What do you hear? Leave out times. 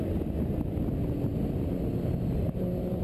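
Sport motorcycle engine at track speed, its note climbing in pitch several times and dropping back at each gear change, under heavy wind rush on the onboard microphone.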